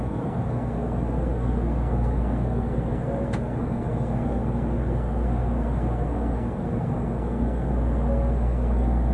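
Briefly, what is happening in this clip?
Steady low hum and rumble inside a stationary N700 Shinkansen passenger car standing at a station platform.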